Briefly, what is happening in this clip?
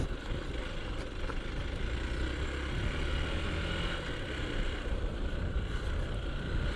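Motorcycle engine running steadily under way, with wind rushing over the microphone and a heavy low rumble.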